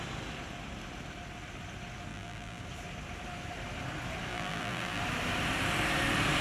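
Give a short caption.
A Sakai pneumatic-tyred road roller's engine runs as it works a fresh asphalt patch, and road traffic passes close by: motorcycles and a dump truck, louder as they go past.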